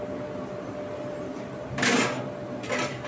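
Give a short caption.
A series of short household knocks and clatters, about seven in all in pairs and singles.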